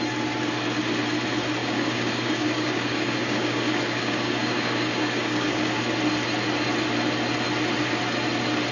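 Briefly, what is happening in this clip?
South Bend 13-inch lathe running steadily while a boring bar cuts inside the tailstock ram, a light pass of about 25 thousandths that runs without chatter.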